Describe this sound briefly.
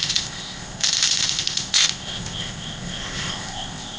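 Restored WW2-era Plomb 3/8-inch drive ratchet worked back and forth by hand, its pawl clicking in four short, rapid runs.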